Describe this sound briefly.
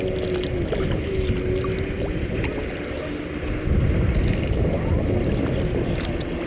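Wind rumbling on an action camera's microphone and choppy lake water washing against a kayak hull as it is backpaddled, under the faint steady drone of motorboats out on the lake.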